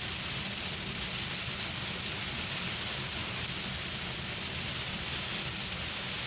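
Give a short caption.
Heavy rain drumming on a car's roof and windscreen, heard from inside the cabin as a dense, steady hiss over the low rumble of the car driving.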